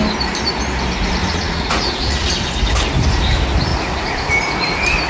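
Outdoor ambience: faint bird chirps over a steady low rumble and hiss, with a few brief clicks.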